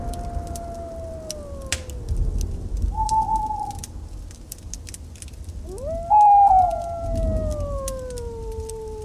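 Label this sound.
animal howl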